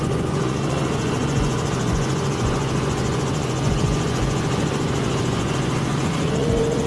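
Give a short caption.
Tour helicopter running steadily, a loud, even engine and rotor drone with a constant low hum.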